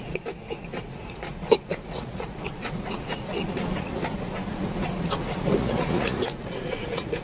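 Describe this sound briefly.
Eating sounds: metal chopsticks stirring noodles in a stainless steel pot of cold soybean-milk broth, with scattered clicks of the chopsticks against the pot.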